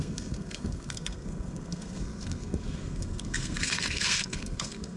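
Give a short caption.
Wood campfire crackling: scattered sharp pops.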